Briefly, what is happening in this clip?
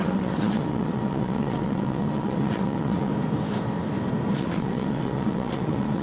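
Steady background hum with a faint hiss.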